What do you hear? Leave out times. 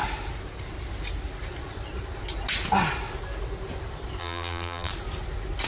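Digging tool striking hard into soil and cassava roots.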